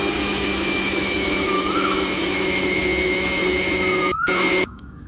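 Electric mixer grinder running, grinding soaked green gram into batter in its stainless steel jar: a steady whir with a high whine. It breaks off for a moment and then stops suddenly near the end.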